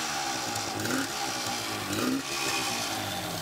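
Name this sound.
motorcycle engine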